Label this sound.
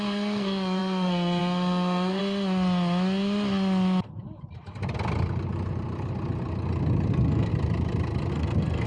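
chainsaw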